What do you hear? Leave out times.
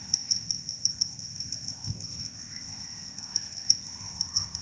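Insects calling.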